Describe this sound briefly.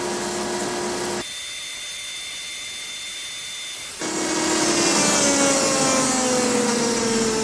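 Abrasive blast cabinet running: a steady hiss of air and grit under a constant machine hum.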